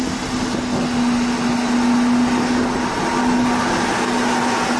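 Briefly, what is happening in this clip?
Two-car JR Central KiHa 25 diesel railcar pulling into the platform.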